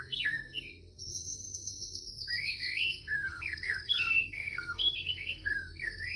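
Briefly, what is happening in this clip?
Birds chirping and twittering in quick varied calls over a steady, rapid high-pitched pulsing trill like an insect's, with a low rumble underneath.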